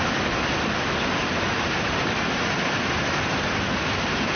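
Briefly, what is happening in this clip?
Rain falling steadily, an even hiss with no breaks.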